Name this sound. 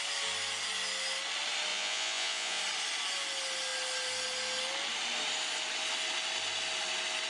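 angle grinder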